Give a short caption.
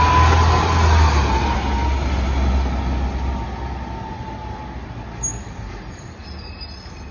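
Diesel engine of a 2002 Blue Bird International 3800 school bus running as the bus passes close by and pulls away, the rumble fading as it recedes.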